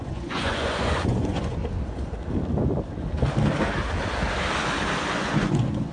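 Longboard wheels rolling over pavement with a steady low rumble, and wind buffeting the microphone in two stretches of louder hiss, one briefly about half a second in and a longer one from near the middle almost to the end.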